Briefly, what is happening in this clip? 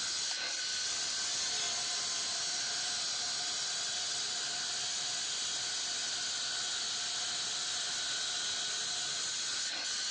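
Handheld electric marble cutter wet-cutting along the edge of a marble slab: a steady hiss with a high, even whine from the blade.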